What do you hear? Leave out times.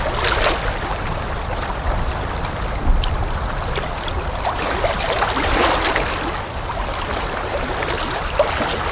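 Gentle water lapping and trickling, a soft steady wash with small scattered ticks.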